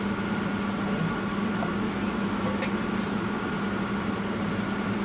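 Boiled moringa leaves being lifted from a stainless steel pot into a ceramic bowl with a wooden spatula: a few light clinks and scrapes from about two to three and a half seconds in, over a steady low mechanical hum.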